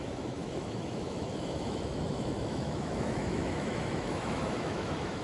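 Ocean surf breaking and washing up a sandy beach: a steady rushing that swells a little about halfway through.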